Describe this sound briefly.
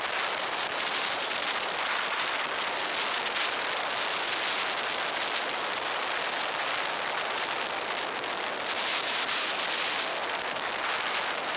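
Wind rushing over the microphone of a camera mounted on a moving motorcycle.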